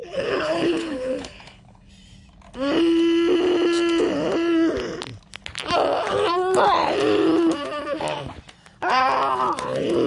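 A voice making dinosaur roar and growl noises for toy dinosaurs: four long, drawn-out vocal roars with short pauses between, the second and third the longest.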